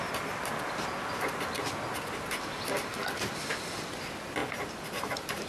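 Felt-tip marker writing on paper: a faint run of short, irregular scratching strokes as letters are written, with a few louder strokes about four and a half seconds in.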